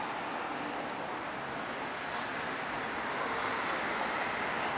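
Steady city road traffic: cars and vans driving past close by, a continuous hiss of tyres and engines.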